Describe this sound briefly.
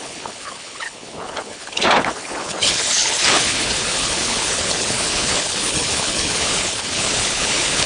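Husqvarna DM220 electric core drill running.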